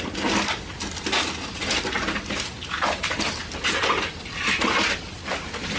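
Rustling and soft handling noises as clothes and belongings are packed into a duffel bag on a bed: a string of short, irregular scuffs and rustles.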